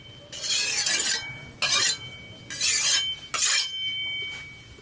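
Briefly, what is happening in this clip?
Steel cleaver blade, made from a tractor's disc-plough disc, being stroked by hand across a sharpening stone.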